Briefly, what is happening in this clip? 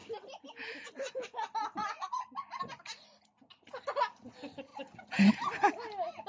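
Children laughing and giggling in quick repeated bursts.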